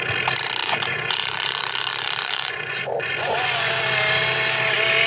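RC excavator's electric gear drives working the boom and bucket in stony soil. A loud rattling grind runs from about a half to two and a half seconds in, then a steady motor whine.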